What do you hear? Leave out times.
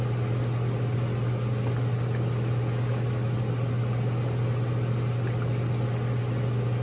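Pot of chicken curry boiling and being stirred with a wooden spoon: a faint bubbling hiss with a few light ticks, under a steady low hum.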